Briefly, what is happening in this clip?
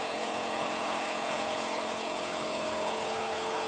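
Powder packing machine running: a steady mechanical hum with several held tones.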